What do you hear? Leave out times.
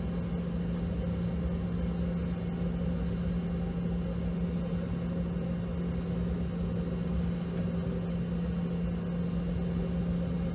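Cabin noise inside a Boeing 717 taxiing: its rear-mounted Rolls-Royce BR715 turbofans run at low power, giving a steady low hum under an even rush of engine and cabin-air noise.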